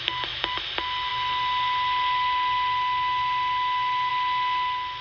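Steady high-pitched test tone from a Channel Master 6514 transistor radio's speaker: the modulated 455 kHz signal injected at the first IF amplifier's base is coming through, so the stages from there on pass the signal. Clicks and brief cut-outs in the first second as the test clip makes contact, then the tone holds over a hiss and fades out near the end.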